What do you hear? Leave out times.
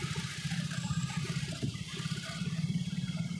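Wind rushing and buffeting over the phone's microphone on a moving motorcycle, a steady fluttering low rumble: the background noise of riding at speed.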